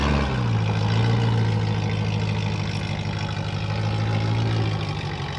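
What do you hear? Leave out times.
Off-road 4WD engines revving up and down in short bursts as the trucks crawl over rocks, with sharp knocks from tyres and chassis striking rock.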